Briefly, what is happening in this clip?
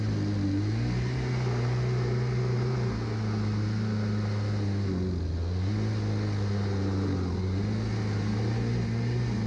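Two-stroke chainsaw on an Alaskan chainsaw mill running at full throttle as it rips lengthwise through an ash log.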